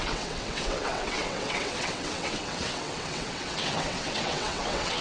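Wheeled cabin suitcases rolling along a jet bridge floor with footsteps, a steady rolling rumble broken by irregular clicks and knocks.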